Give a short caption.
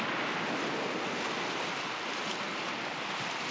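Heavy storm-sea waves surging and crashing, a dense rushing of water.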